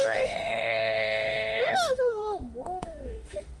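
A young boy wailing: one long held cry that jumps up at the start, stays on one pitch for about two seconds, then wavers and falls away.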